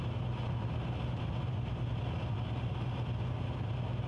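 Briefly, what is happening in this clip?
Steady drone inside a Mercedes-Benz Actros truck cab cruising on the motorway: a constant low engine hum under even road and tyre noise.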